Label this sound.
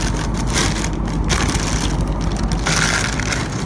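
bubble wrap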